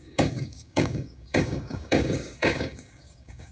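Damp garden soil being firmly patted down around newly planted onion seedlings to close their planting holes: about six dull thuds, roughly two every second, stopping about two and a half seconds in.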